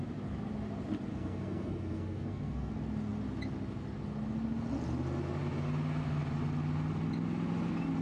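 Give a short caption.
Rock buggy's engine revving under load as it crawls up steep slickrock.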